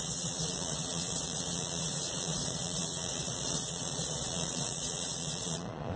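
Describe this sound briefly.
Anest Iwata Classic Plus spray gun hissing as compressed air atomises paint, in long steady passes.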